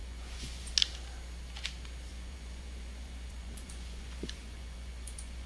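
A few sparse computer mouse clicks; the loudest is a quick double click about half a second in. A steady low hum sits underneath.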